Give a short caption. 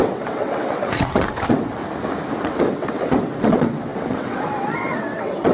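Aerial fireworks display: sharp bangs of bursting shells at irregular intervals, some in quick clusters of two or three, with a steady wash of noise between them.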